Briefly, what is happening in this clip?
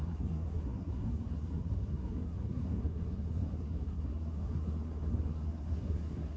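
Cabin of a Stadler GTW diesel light rail car under way: a steady low rumble of the running train.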